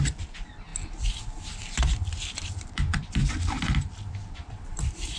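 Irregular small clicks and taps of a precision screwdriver working the tiny screws out of the metal connector cover plate inside an iPhone SE (2nd gen).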